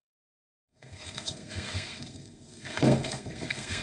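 Silence for about the first second, then hands squishing and kneading soft dough in a mixing bowl, with one sharp knock about three seconds in.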